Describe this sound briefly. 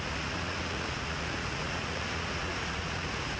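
Single-engine propeller plane in level cruise: a steady drone of the piston engine and propeller with a constant rush of air noise over it.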